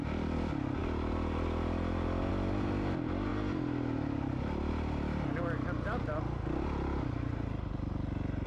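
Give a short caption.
Honda CRF450RL's single-cylinder four-stroke engine running loud under way, its revs rising and falling with the throttle as the bike is ridden.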